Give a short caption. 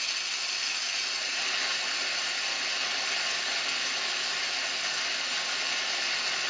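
Electric arc discharge in salted water, a steady loud crackling buzz with a hum under it.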